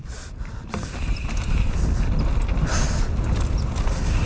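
Mountain bike being ridden over a rough trail: a low rumble of wind on the microphone with irregular knocks and rattles from the bike, getting louder about a second in.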